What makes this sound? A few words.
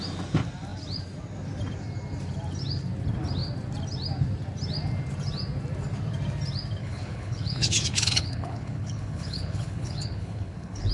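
budgie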